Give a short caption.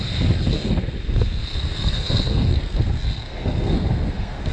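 Wind buffeting the microphone with a loud, uneven rumble, over the steady cranking of a spinning reel as a hooked fish is reeled in.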